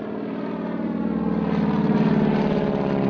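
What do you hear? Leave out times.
A de Havilland Canada DHC-2 Beaver's nine-cylinder Pratt & Whitney R-985 Wasp Junior radial engine and propeller flying low past.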